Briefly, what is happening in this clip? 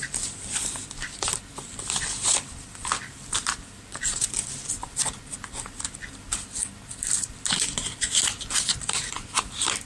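Small clear plastic zip-lock bag crinkling and rustling as it is handled and opened, in irregular sharp crackles.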